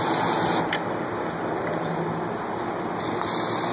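Low, steady background hiss with no engine running, and a faint click about a second in and another near the end.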